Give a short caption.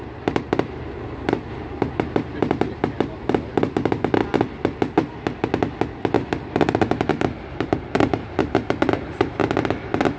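Fireworks display.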